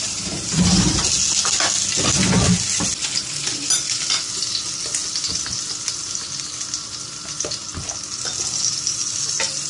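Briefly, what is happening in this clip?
Thin pancakes (naleśniki) sizzling in a hot nonstick frying pan.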